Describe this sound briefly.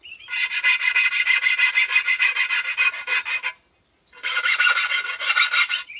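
Hand file rasping back and forth over the sawn end of a steel strut channel in quick strokes, deburring the cut: four runs of filing with short pauses between them.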